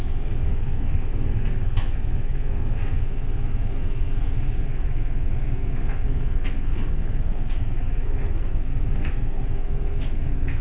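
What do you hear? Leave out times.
City bus diesel engine idling steadily, heard from inside the passenger cabin.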